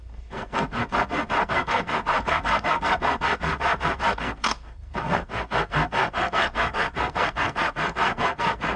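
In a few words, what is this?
wood rubbing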